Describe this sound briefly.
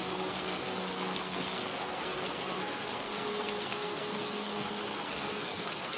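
Steady heavy rain: an even, unbroken hiss of dense drops falling on surfaces.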